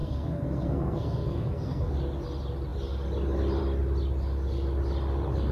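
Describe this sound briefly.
An Airbus A320 airliner passing high overhead: a jet engine whine that falls slowly in pitch over a low rumble, while small birds chirp rapidly.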